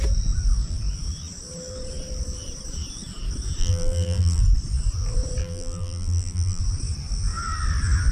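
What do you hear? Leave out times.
Outdoor ambience: a steady high drone of crickets over a low rumble.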